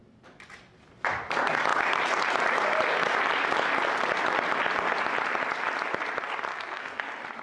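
Audience applause: a few scattered claps, then loud applause breaks out about a second in and carries on steadily, easing slightly near the end.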